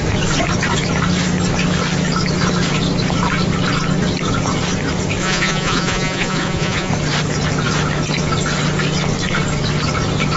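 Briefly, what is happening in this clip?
A light gray tabby cat grooming, its tongue licking its fur in a steady run of small wet clicks. A steady low hum lies underneath.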